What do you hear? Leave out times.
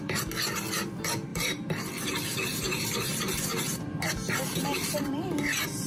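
Metal spoon stirring and scraping a thick, creamy dressing in a ceramic bowl, with frequent irregular clinks of the spoon against the bowl.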